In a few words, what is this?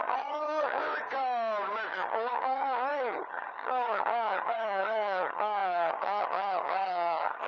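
CB radio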